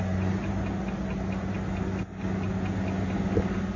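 An engine idling steadily, with a faint regular ticking about five times a second. It is briefly muffled about two seconds in.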